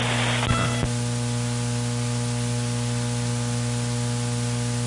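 Steady electrical hum with hiss on the launch-commentary audio line, between announcements. Two short clicks come about a third of a second apart, just under a second in.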